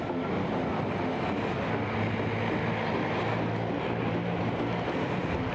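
Honda PCX 160 scooter's single-cylinder engine running at a steady level as the scooter pulls away slowly.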